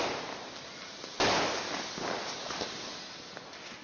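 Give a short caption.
Diwali firecrackers and fireworks going off.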